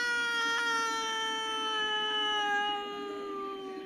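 A long, drawn-out wail of dismay: one voice holding a single note that sinks slowly in pitch, crying out "no".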